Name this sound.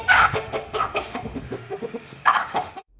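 rooster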